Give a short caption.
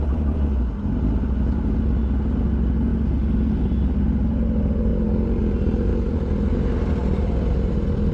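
Kawasaki Ninja ZX-10R's inline-four engine running at low revs as the bike slows and pulls up, a steady rumble with no revving.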